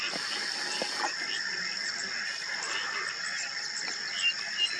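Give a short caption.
Grassland ambience: a steady high-pitched chorus of calling wild animals.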